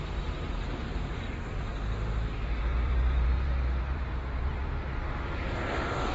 walking on the Road, Traffic Sound, Environmental sounds, Sound from various of shops and restaurants
Please turn up the volume
Binaural recordings, Zoom H4n+ Soundman OKM II
Hualien County, Taiwan, 24 February 2014